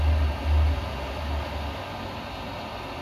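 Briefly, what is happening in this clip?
Hot air rework station blowing a steady hiss of hot air onto a phone motherboard to desolder the charging port, with an uneven low rumble from the air stream buffeting the microphone.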